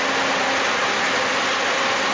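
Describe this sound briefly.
Biodiesel cog-railway locomotive running as it rolls slowly along the track, its engine sound steady and growing a little louder as it comes closer.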